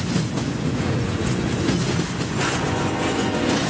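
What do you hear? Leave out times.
Horn of a Union Pacific diesel freight locomotive sounding four blasts.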